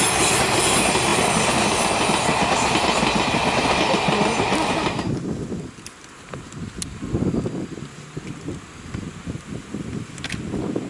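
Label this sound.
train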